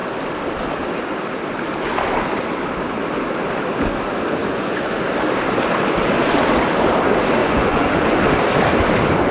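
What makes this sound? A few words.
river rapids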